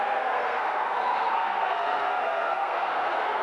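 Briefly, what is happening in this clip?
Arena crowd cheering and shouting steadily.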